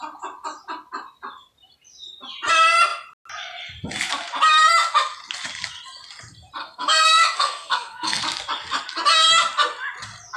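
Domestic chickens clucking: a run of quick soft clucks at the start, then several loud, high-pitched calls through the rest.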